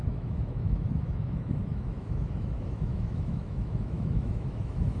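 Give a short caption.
Wind rushing over a camera microphone during a tandem paraglider flight: a steady low rumble that surges and eases in gusts.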